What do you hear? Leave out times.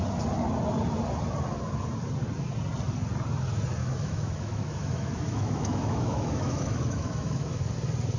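A steady, even low rumble of motor traffic that does not break or change.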